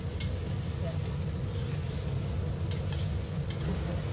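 Day-old rice being stir-fried in a wok, with a steady sizzle as a metal spatula turns and tosses it. Several sharp clinks sound as the spatula strikes the wok.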